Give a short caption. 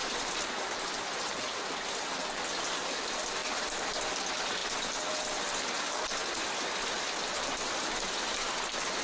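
A steady, even hiss like falling rain, with a few faint scattered clicks and knocks.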